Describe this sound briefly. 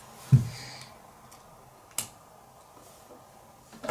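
Plastic K'nex rods and connectors clicking as they are snapped together and set down on a wooden table, in scattered, irregular clicks and knocks.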